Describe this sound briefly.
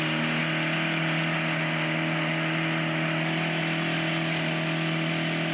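50 horsepower Mercury outboard motor running steadily at a constant pitch, driving a small motorboat under way.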